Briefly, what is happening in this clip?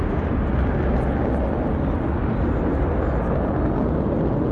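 Jet roar from the Blue Angels' four F/A-18 Super Hornets flying in formation, loud and steady.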